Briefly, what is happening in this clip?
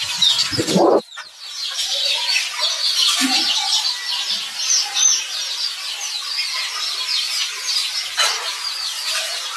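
Outdoor bird chatter: many short, high chirps overlapping throughout.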